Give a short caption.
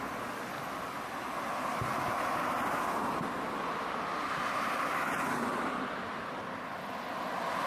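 Aerial firework shells bursting.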